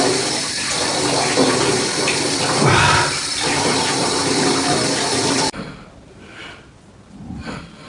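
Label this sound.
water tap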